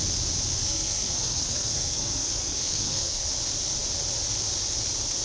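Gusty storm wind buffeting the microphone, with a steady high hiss over it.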